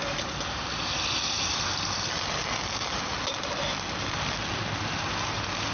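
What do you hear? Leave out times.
Outdoor camp cooking: a frying pan hissing over a small gas stove, with short clinks of utensils on the pan.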